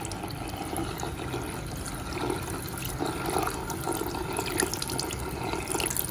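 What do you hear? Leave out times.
Tap water running steadily into a ceramic washbasin and splashing off a wet scalp, with irregular wet rubbing from a washcloth mitt worked over the head.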